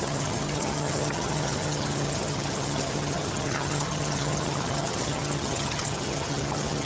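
Steady background hiss with a low hum, and a few faint clicks.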